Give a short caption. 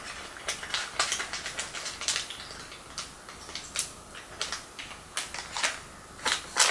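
Small, scattered clicks and taps of little doll parts being handled in the fingers.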